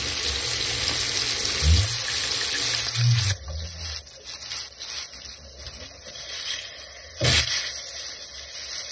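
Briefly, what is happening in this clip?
Flour-coated Black Sea gobies frying in oil in a pan: a steady sizzle.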